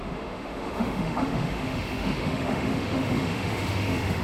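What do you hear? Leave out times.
SBB double-deck S-Bahn train, pushed by its Re 450 electric locomotive, running in from the tunnel and past along the platform.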